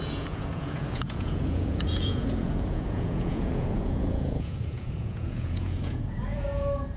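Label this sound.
wind noise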